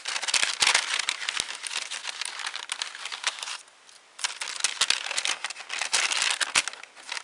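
Packaging rustling and crinkling as items are pulled out of it: a dense run of small crackles and clicks, with a brief pause a little before halfway through.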